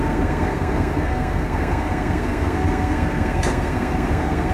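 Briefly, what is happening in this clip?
Hastings diesel-electric multiple unit running along the line, a steady rumble of engine and wheels with a constant whine.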